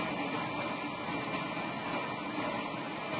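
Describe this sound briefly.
Helicopter turbine engines and rotor running on the ground: a steady rush of noise with a high whine held on one pitch.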